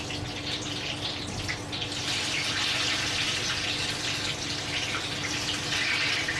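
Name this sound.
water tap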